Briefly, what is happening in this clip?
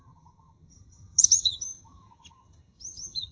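Cinereous tit (glatik batu) singing.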